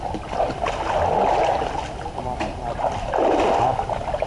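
Muddy pond water sloshing and splashing as people wade through it waist-deep, with two louder surges of sloshing, about a second in and again past the three-second mark.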